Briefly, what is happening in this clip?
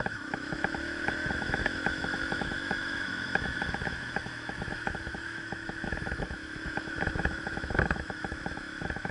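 Yamaha TT-R125 dirt bike's single-cylinder four-stroke engine running on a rough trail, its pitch rising and falling with the throttle.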